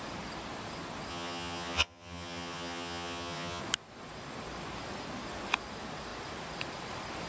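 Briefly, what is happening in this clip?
Steady, high-pitched chirring of crickets and other insects.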